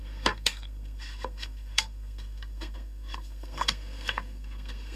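Hands wiping and handling the plastic body of a Dyson V7 cordless vacuum with a cloth: soft rubbing broken by scattered sharp plastic clicks and taps, the sharpest of them in the first two seconds.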